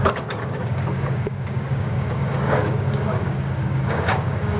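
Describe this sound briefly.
Tracked excavator's diesel engine running steadily with a thin whine that comes and goes, and about half a dozen sharp knocks as the steel hydraulic clamp sets a row of concrete dike blocks down and releases them.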